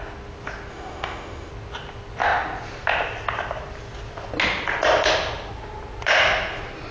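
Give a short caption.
Large plastic building blocks clicking and tapping as they are handled and pressed onto the bench's top plate: scattered light clicks.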